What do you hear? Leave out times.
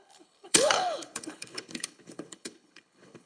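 Plastic clicks and clatter of a toy telephone being handled, its buttons pressed and parts flipped.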